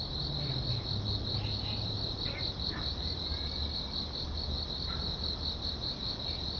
福州山公園, Taipei City, Taiwan - Sound of insects
In the park, Sound of insects, Frog sound
Zoom H2n MS+XY
5 July 2015, 20:08